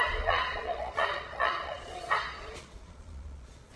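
Baboon barking: about five short, harsh barks in the first two and a half seconds, played back through a tablet's speaker.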